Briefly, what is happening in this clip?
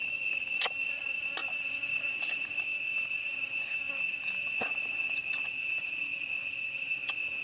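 Close-up eating sounds of a person slurping and chewing fish curry soup, with small clicks of chopsticks and spoon. Behind them runs a steady high-pitched drone of insects.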